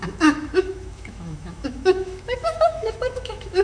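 Children's high-pitched voices talking and giggling, with no clear words, and a scattering of small clicks.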